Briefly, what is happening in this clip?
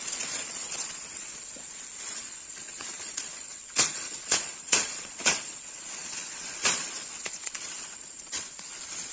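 Steady high-pitched drone of insects.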